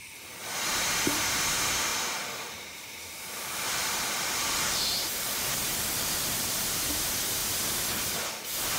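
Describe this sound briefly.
Safety valve on a Stuart Models James Coombes model vertical boiler blowing off compressed air, tested from a shop airline.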